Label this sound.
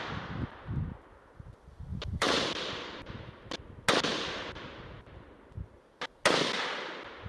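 rifle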